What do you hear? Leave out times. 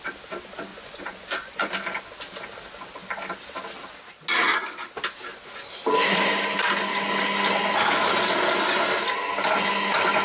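Clicks and knocks of tools being handled.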